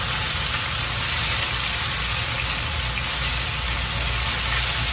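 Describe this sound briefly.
Flour-dredged beef bites frying in hot oil in a skillet: a steady, even sizzle.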